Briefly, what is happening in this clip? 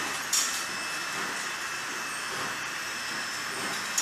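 Hatchery egg conveyors and packing machinery running.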